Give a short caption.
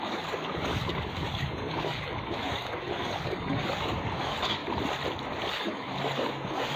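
Footsteps wading through floodwater.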